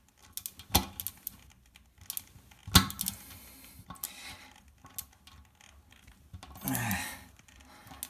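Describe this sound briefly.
Hand screwdriver tightening the screw in a toilet seat's hinge post.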